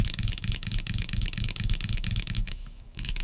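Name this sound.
mechanical keyboard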